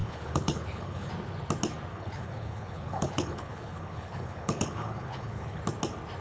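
Computer mouse button clicking in close pairs about every second and a half, faint, as lines are selected one after another.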